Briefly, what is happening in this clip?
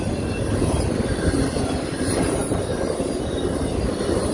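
Cars of a CSX intermodal freight train, double-stack containers and trailers on flatcars, rolling steadily past: a continuous rumble of steel wheels on the rails.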